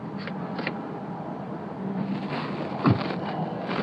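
Low, steady hum inside an idling pickup truck's cab, with a few faint ticks and one sharp click or knock about three seconds in.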